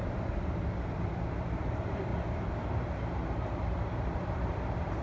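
Toronto Rocket subway train running between stations, heard from inside the car: a steady low rumble of wheels on rail with a faint steady hum.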